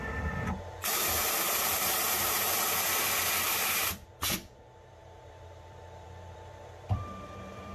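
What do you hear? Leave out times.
A CNC mill's automatic tool change.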